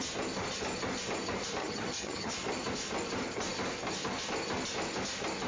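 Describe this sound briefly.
Jignesh Industries N-6 wire nail making machine running at speed: a loud, steady, rapid clatter of repeated cutting and heading strokes as it turns wire into nails.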